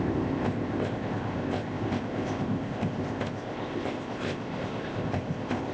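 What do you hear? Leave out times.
Freight train of tank wagons rolling past close by: a steady rumble with the wheels clacking over the rail joints.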